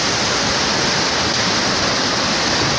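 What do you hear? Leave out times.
Steady rush of a river cascading over boulders, with a few brief clicks scattered through it.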